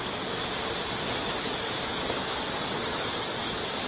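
Steady outdoor background noise, a low even hiss with no distinct event.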